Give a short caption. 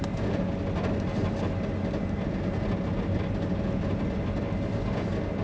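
Car driving on a gravel road, heard from inside the cabin: the engine and the tyres on loose gravel make a steady rumble with a low hum.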